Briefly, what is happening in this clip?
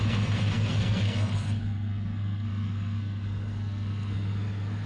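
Agco Star 8360 tractor's 14-litre Cummins diesel running steadily under load while pulling a vertical-till tool through the ground.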